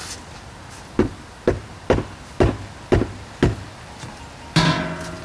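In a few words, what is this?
mash paddle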